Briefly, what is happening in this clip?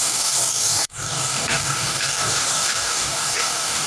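Carrot halwa frying in oil in a metal pot, a soft sizzle, while a slotted steel spoon stirs it with scattered clicks and scrapes against the pan.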